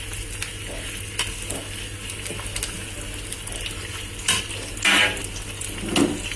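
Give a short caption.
Sliced shallots and garlic sizzling in hot oil in a wok.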